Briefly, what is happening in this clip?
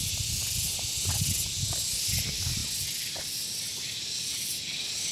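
Cicada chorus: a steady, high-pitched hiss that flutters slightly.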